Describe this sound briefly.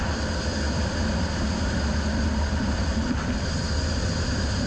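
Racing riverboat under way at speed: a steady engine drone with a constant rush of noise over it, holding even throughout.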